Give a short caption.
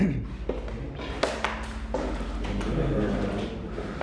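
Footsteps and several sharp knocks on a debris-littered floor, with people talking quietly between them.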